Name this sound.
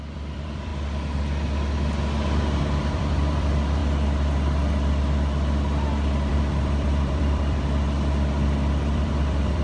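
airplane engine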